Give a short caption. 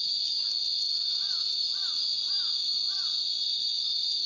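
Many hanging metal wind chimes tinkling in irregular clusters as the breeze stirs them, over a steady high-pitched drone of insects.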